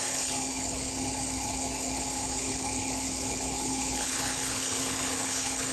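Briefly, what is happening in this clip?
Belt-driven grinding wheel running with a steady hum while the edge of a leaf-spring steel cleaver is pressed against it, giving a high hissing grind.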